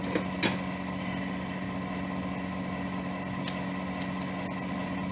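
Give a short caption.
Scissors snipping through gathered silky fabric.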